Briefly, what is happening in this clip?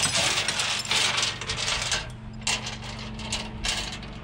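Metal tow chain clinking and rattling as it is handled and hooked on, over a truck engine idling steadily underneath.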